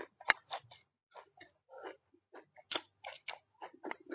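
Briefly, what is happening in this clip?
Close-miked eating sounds: chewing with wet mouth clicks and smacks as she eats a bitten green chili with rice and noodles, mixed with the hand.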